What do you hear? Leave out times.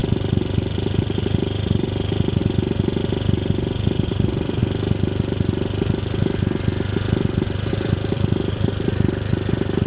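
Honda ATC200X three-wheeler's single-cylinder four-stroke engine running under way, heard close from a handlebar-mounted camera as a fast, rattly pulsing.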